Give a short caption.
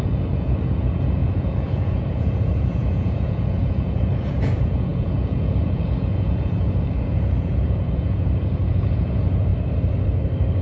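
Steady low engine rumble with a constant hum, unchanging throughout.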